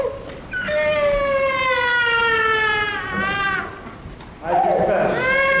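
A small child's cry: a brief yelp, then one long wail of about three seconds that slides slowly down in pitch and wavers at the end.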